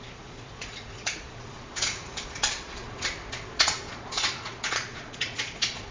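Scissors cutting through a boiled king crab leg's shell: a run of about a dozen sharp snaps and crackles, loudest about one and a half and three and a half seconds in.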